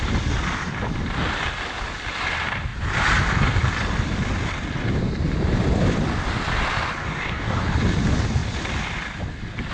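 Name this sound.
wind noise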